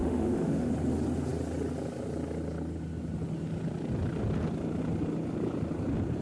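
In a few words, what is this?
helicopter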